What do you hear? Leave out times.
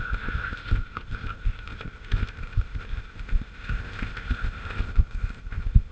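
Mountain bike ridden over a dirt single track, heard from a chest-mounted GoPro: a steady rumble of tyres and frame over the rough trail, with a constant scatter of rattles and small knocks.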